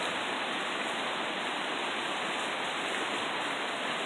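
Steady rushing of a fast-flowing creek tumbling over rocky rapids, close by.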